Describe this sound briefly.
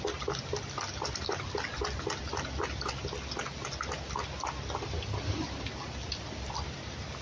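Fox eating egg from a plate.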